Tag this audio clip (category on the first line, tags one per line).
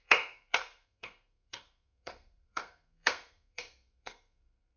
Sound effects > Human sounds and actions
AV2
clap